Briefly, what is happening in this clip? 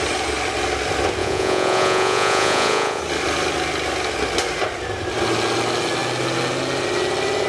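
Corvette LS1 5.7-litre V8 running on a chassis dyno, heard at its exhaust.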